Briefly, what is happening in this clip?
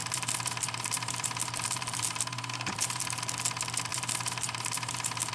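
A machine running.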